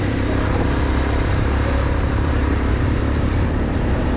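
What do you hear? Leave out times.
Motorcycle engine running steadily at cruising speed, with road and wind noise.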